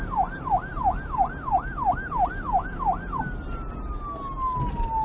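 A siren in fast wailing cycles, about three rising-and-falling sweeps a second, that changes about three and a half seconds in to a single long falling tone and cuts off suddenly near the end, over a low rumble.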